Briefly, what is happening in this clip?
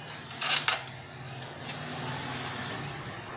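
A vehicle engine running steadily.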